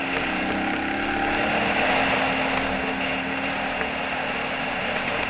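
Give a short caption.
Dual-sport motorcycle engine running while riding a dirt forest road, its pitch rising and falling with the throttle.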